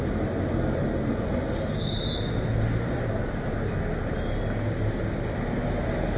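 NK 150 dirt bike's single-cylinder, air-cooled 149 cc engine idling steadily while the bike stands still.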